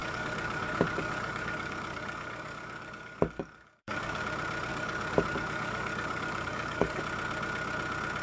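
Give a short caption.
Steady vehicle engine idling drone with a strong high whine.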